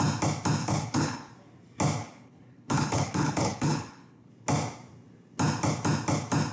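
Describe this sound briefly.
Drumsticks on a kitchen table top playing a snare drum exercise of buzz rolls and single strokes. Quick clusters of strokes, the buzzed five-, nine- and seventeen-stroke rolls, alternate with separate taps in a steady pulse.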